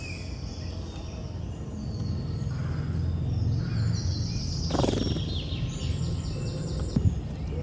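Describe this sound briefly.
Small birds chirping and calling repeatedly over a steady low rumble, with a few sharp clicks scattered through.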